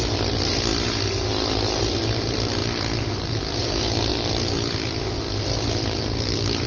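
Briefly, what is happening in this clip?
Several small motorcycle engines running hard inside a steel mesh globe of death, a loud continuous buzzing drone as the bikes circle the sphere.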